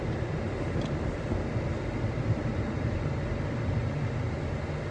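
Steady low road and engine rumble inside the cabin of a Jeep being driven.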